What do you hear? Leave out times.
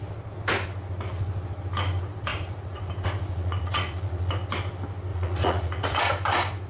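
Wooden rolling pin rolling out tart dough under a plastic sheet on a stone counter.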